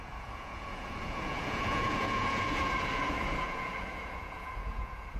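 Taiwan Railways E200-series electric locomotive running light past at speed: a rumble with a steady whine that swells to its loudest about one and a half to two and a half seconds in and then fades as it goes by, with an uneven clatter of wheels on rail near the end.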